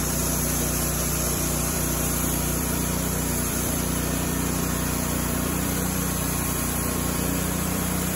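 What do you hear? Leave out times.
Wood-Mizer LT30 Hydraulic band sawmill running steadily, its engine humming at an even pitch as the head feeds the band blade through a black cherry log, sawing off a slab.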